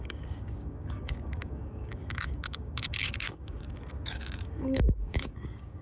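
Full-open pull-ring lid of an aluminium can being levered up and peeled back: a series of metallic clicks and scraping tears, ending in a loud knock about four and a half seconds in as the lid comes free of the rim.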